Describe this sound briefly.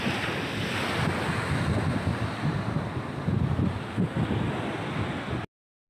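Small waves breaking and washing up a pebble shore.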